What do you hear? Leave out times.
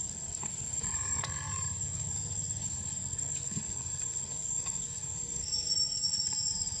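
Steady high-pitched insect drone from cicadas or crickets.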